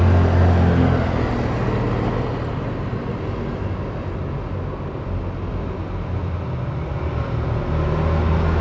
On the railroad crossing, The train runs through, Traffic sound
Zoom H2n MS+XY